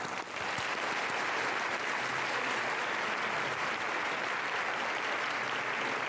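Audience applauding: a few scattered claps that swell into steady, full applause within about a second.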